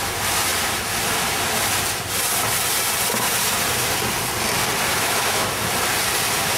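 Rustling and swishing of a full ball gown's skirt, with tulle, lining, a petticoat and a hoop skirt underneath, as it is swayed and handled; it comes in several soft swells, loudest about two and a half seconds in.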